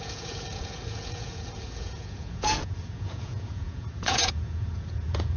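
A mountain bicycle coming to a stop and being handled, with a short rattling clack near two and a half seconds in and a louder one about a second and a half later, over a steady low background hum.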